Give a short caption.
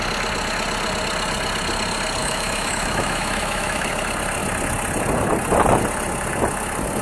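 Kubota L2501 compact tractor's three-cylinder diesel engine idling steadily.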